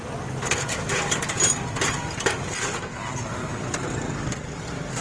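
A thin hand file scraping on a metal key blade in short, irregular strokes, over a steady low hum.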